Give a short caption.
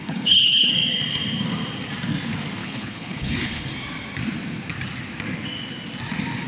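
Several basketballs being dribbled on a hard indoor gym floor, a steady jumble of bounces echoing in the hall, with short high squeaks now and then.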